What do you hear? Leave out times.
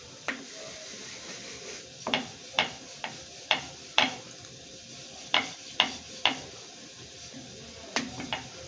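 Wooden rolling pin knocking and clattering on a wooden rolling board while roti dough is rolled out: a string of irregular sharp knocks.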